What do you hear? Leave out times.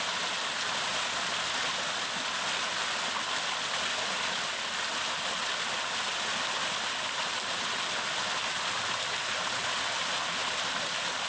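Small landscaped waterfall: thin streams of water falling down a stacked-stone wall and splashing into a shallow pool, a steady, even rush of water.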